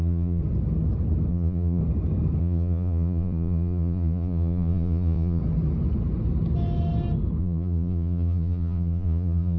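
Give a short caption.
Steady engine and road rumble heard inside a moving car's cabin.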